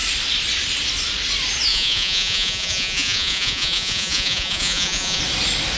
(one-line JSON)
{"title": "Passeig de la Sardana, Portbou, Girona, Spagna - PortBou walk day3", "date": "2017-09-28 19:20:00", "description": "Walk day on the trace of Walter Benjamin: same path as previous nigh walking (ee here) of previous night. start at Port Bou City Library at 19:20 p.m. of Thursday September 28 2017; up to Memorial Walter Benjamin of Dani Karavan, enter the staircases of the Memorial, crossing friends visiting the memorial, slow walk into the cemetery, sited on external iron cube of Memorial, in front of sea and cemetery, back to village.", "latitude": "42.43", "longitude": "3.16", "altitude": "13", "timezone": "Europe/Madrid"}